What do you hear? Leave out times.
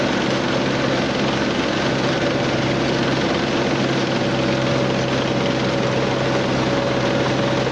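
Engine of a 1963-built tank running steadily as the tank drives, heard from on top of the hull.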